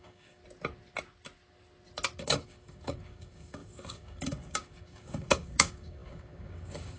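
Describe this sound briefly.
Irregular small clicks and taps of a metal retaining ring being worked into a clock's dial ring past its spring clips, over a faint steady hum.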